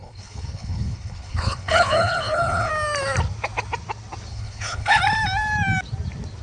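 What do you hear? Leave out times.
Pavlovskaya roosters crowing again and again, about eight crows in all, a few overlapping.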